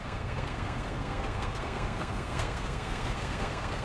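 Steady rain on a window over a constant low rumble of freeway traffic. A single sharp tick comes about two seconds in.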